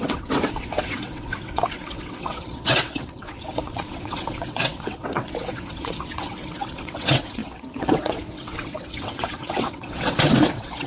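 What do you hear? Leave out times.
Dishes being washed by hand under a running tap: water trickling and splashing, with frequent clinks and knocks of metal pots, pans and utensils.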